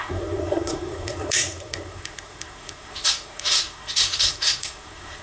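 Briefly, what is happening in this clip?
Small objects being handled and set down on a wooden tabletop: a scattered series of light clicks, taps and knocks.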